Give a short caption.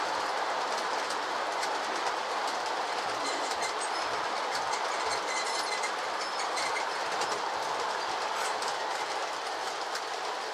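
G scale model freight cars rolling past on the track.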